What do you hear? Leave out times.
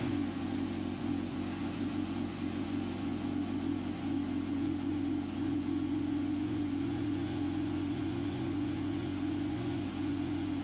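2005 Yamaha R1's inline-four engine idling steadily, freshly started on new oil after the starter was replaced and the engine put back together.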